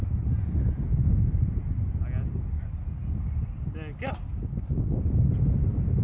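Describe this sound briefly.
Wind buffeting a phone microphone outdoors, a fluctuating low rumble throughout.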